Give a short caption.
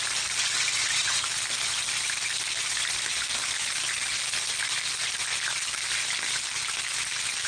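Raw chicken breasts, freshly laid in, sizzling in hot olive oil in a stainless steel frying pan: a steady frying hiss.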